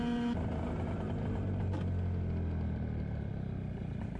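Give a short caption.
A 100cc two-stroke kart engine at racing speed, heard from onboard, its pitch rising and falling again and again as the throttle opens and closes.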